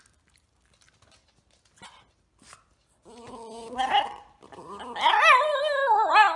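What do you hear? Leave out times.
Shiba Inu howling: long, wavering, sung howls that rise and fall in pitch.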